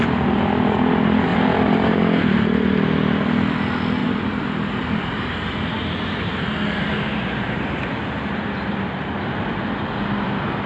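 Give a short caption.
Outdoor street traffic noise.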